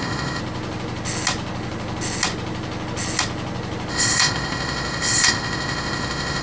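Camera shutter clicking five times, about once a second, each sharp click led by a softer one, over a steady low hum.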